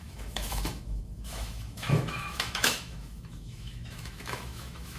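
Brown wrapping paper crinkling and rustling as food packets are unwrapped by hand, in a run of short crackles with the loudest about two and a half seconds in. A few light clinks of a spoon and china dishes mixed in.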